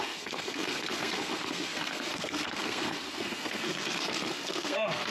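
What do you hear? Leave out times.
Fezzari La Sal Peak full-suspension mountain bike riding down a rocky dirt trail: tyres crunching over dirt, leaves and rock, with a dense patter of small knocks and rattles from the bike.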